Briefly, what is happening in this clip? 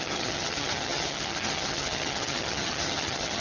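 Mountain stream pouring over boulders in a small white-water cascade into a rock pool: a steady, even rush of water.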